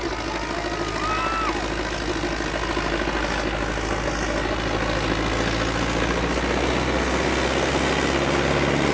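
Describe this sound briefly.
Sonalika DI 750 III tractor's diesel engine running steadily under heavy load as it drags a disc harrow through deep sand.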